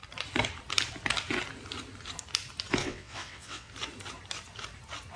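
The metal probe tube of a Geiger counter being unscrewed from its grip by hand: faint, irregular scraping and small clicks from the threads and the hands turning it.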